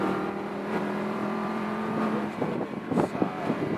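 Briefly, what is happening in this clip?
Supercar engine heard from inside the cabin, pulling at moderate track speed with its pitch slowly rising and falling as the car accelerates and slows through the corners, over steady tyre and road noise.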